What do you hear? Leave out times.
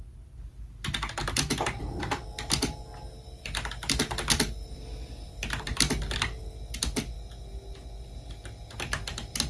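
Typing on a computer keyboard: quick runs of keystrokes in irregular clusters, broken by short pauses.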